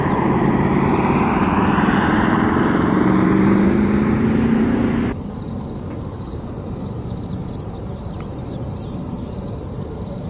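Steady high chirring of crickets and other insects at a dawn cornfield. For the first half a vehicle's engine and tyre noise runs under it, its hum slowly rising in pitch, and it cuts off abruptly at an edit.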